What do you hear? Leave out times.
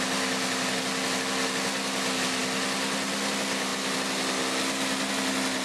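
Single-stage snowblower's small two-stroke engine running steadily on its own.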